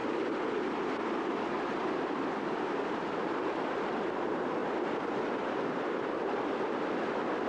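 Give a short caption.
Muddy floodwater rushing and churning in a steady loud torrent.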